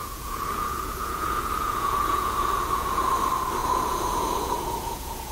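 A long, slow, faint exhale by a person breathing out on cue in a paced breathing exercise, lasting about six seconds. It carries a thin, steady whistle-like tone that sinks slightly in pitch and stops near the end.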